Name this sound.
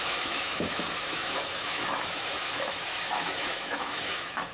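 frying food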